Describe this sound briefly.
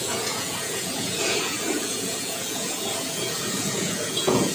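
Steady hissing machinery noise.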